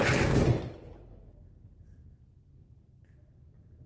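A brief rustling swish lasting about a second, then near silence broken by a faint click or two.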